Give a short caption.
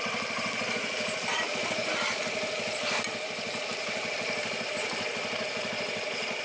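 Masala-coated fish pieces sizzling as they fry in oil on a large flat iron griddle.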